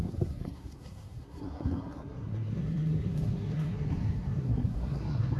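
Motor vehicle engine running, with an uneven rumble at first and then a steady low hum that grows louder about two seconds in.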